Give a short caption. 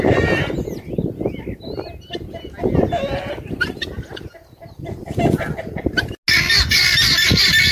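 Helmeted guinea fowl calling with harsh, rapidly repeated cries.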